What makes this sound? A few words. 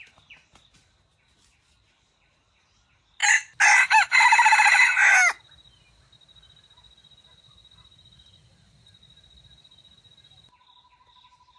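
rooster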